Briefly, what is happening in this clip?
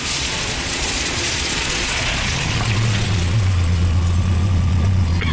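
A car's running sound growing steadily louder.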